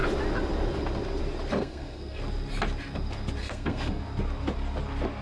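A deep, steady rumble with scattered irregular knocks and clicks over it from about one and a half seconds in.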